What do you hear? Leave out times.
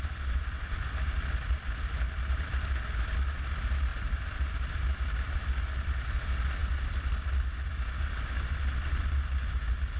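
2009 Harley-Davidson Dyna Super Glide's Twin Cam 96 V-twin engine running steadily while the bike cruises along the road, heard from a handlebar-mounted camera; the sound is deep and even throughout.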